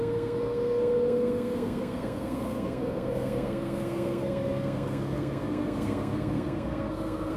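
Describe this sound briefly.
Mercedes-Benz Citaro G articulated bus, its OM457 diesel engine and ZF Ecomat 6HP automatic gearbox pulling in fifth and sixth gear, heard from on board. The engine and gearbox whine rises slowly and steadily in pitch as the bus gathers speed.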